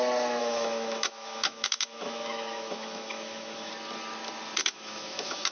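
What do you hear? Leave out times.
DeWalt pneumatic coil nailer driving nails into wooden fly rafters.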